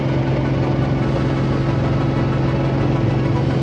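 Single-engine piston Beechcraft Bonanza's engine and propeller droning steadily in flight, heard inside the cockpit as an even, unchanging hum.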